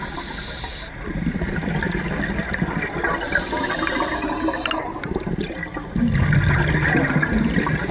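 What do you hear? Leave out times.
Underwater water noise.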